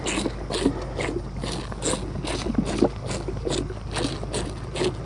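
A cow chewing feed out of a rubber feed pan: faint, steady, rhythmic crunching, about three crunches a second.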